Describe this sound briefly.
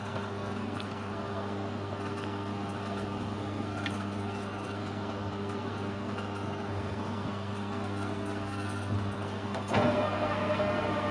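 Metal lathe running with a steady whine.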